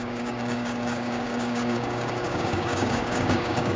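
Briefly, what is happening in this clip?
Milling machine running.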